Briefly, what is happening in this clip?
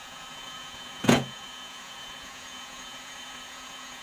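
Electric heat gun switched on.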